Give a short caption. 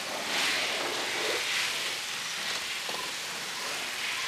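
Wind gusting through bare trees.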